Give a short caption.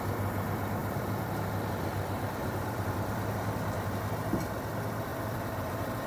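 Caterpillar D6T XL crawler bulldozer's diesel engine running steadily under work.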